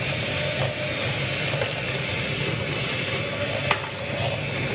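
Electric hand mixer running steadily, beating butter and icing sugar into a cookie dough base, with one short knock of the beaters against the bowl about four seconds in.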